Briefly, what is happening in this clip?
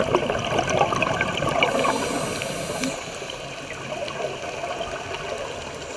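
Underwater sound of a scuba diver breathing through a regulator.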